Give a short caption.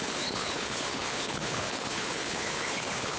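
Steady rain falling on hard surfaces.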